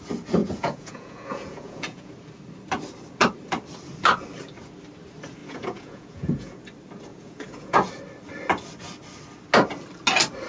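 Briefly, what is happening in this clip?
Handling of a printed temporary-tattoo sheet with its plastic adhesive film: irregular sharp clicks and snaps with a few short stretches of rubbing over the sheet.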